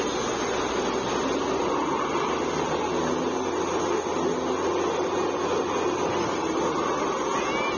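Truck-mounted borewell drilling rig running steadily under load, its engine and air compressor driving the drill rod as it turns down into the hole. Near the end, compressed air blows dust and cuttings out of the borehole.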